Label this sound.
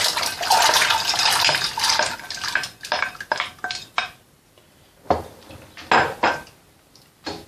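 pouring beans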